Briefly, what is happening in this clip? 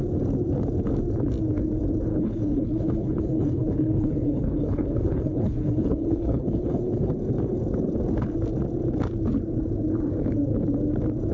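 A Lego train locomotive's electric motor and gearing drone steadily, heard close up from a camera riding on the loco, with the pitch wavering slightly. Irregular clicks and rattles come from the wheels running over the plastic track joints.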